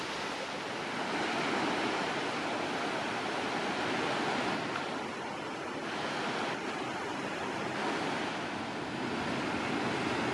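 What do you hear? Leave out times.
Surf washing on the beach, with the engines of an Aegean Airbus A320neo on final approach growing steadily louder.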